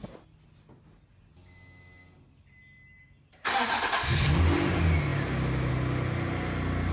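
Acura Legend 2.7-litre V6 engine starting for the first time since its new timing belt and water pump were fitted. A faint high tone sounds twice with the ignition on. About three and a half seconds in, the engine cranks and catches almost at once, flares up briefly, then settles into a steady idle.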